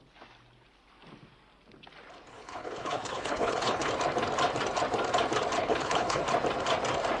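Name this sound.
machine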